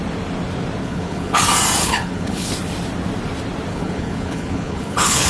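Felt-tip marker drawn along the edge of a ruler across a board, short scratchy strokes: a strong one about one and a half seconds in, a fainter one a second later, and another near the end, over a faint steady hum.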